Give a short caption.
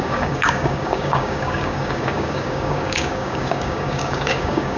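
Close-up chewing and mouth sounds of a person eating rice and curry by hand, with scattered short sharp smacks and crunches. A steady low hum runs underneath.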